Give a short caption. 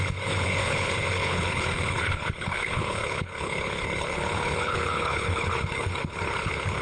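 Racing kart engine at race pace, heard from a camera mounted on the kart. Its pitch sags and climbs again several times as the kart slows for corners and accelerates out of them, with frequent brief crackles and dropouts.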